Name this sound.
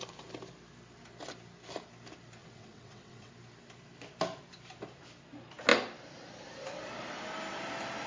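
air fryer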